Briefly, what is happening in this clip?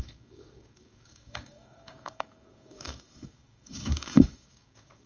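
A hand hoe chopping into dry earth and dead grass stubble, irregular blade strikes with crunching and tearing of soil and roots, coming in quick clusters early and more spaced out later.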